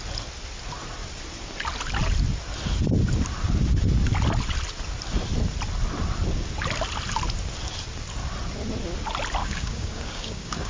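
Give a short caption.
Inflatable kayak being paddled over calm water: soft, irregular paddle splashes and drips.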